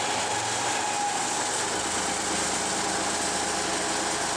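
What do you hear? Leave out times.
Diesel engines of a heavy wheel loader and a dump truck running while the loader works a bucket of peat briquettes.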